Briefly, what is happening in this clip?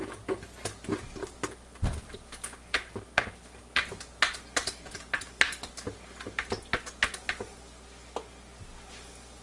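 Irregular clicks, taps and knocks of a silicone spatula against a plastic pitcher and a soap mold as raw soap batter is scraped onto the top of the loaf.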